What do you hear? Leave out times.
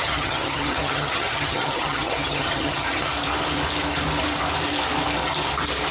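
Water running from a bathtub spout into a partly filled tub: a steady splashing rush with a faint, steady hum underneath.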